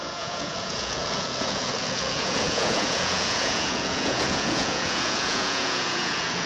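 Off-road vehicle's engine running hard, a loud rough noise that swells and then eases off near the end.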